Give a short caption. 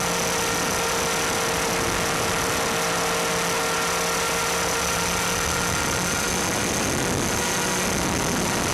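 Align T-REX 500 ESP electric RC helicopter in flight, heard from a camera mounted on the airframe: a loud, steady whine from the electric motor and drive over dense rotor noise.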